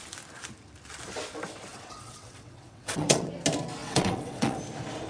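Plastic cling wrap crinkling as it is handled, then a clatter with a few sharp metallic knocks from a toaster oven's baking tray being handled through a cloth.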